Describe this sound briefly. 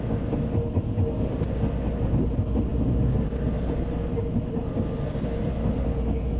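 Tobu 100 series Spacia electric train running, heard from inside.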